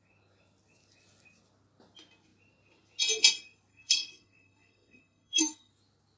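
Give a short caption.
Kitchen utensils and dishes clinking.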